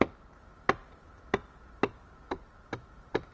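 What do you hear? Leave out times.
Hatchet chopping into a log section.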